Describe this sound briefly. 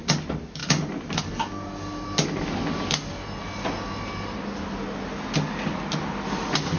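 Schindler hydraulic elevator: a string of sharp clicks and clunks from the car door and its controls as a button is pressed on the car panel, over a steady low hum.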